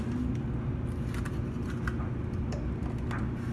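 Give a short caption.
A small scoop scraping and clicking against a plastic coffee-grounds bin as ground coffee is spooned into a paper filter: scattered light clicks over a steady low hum.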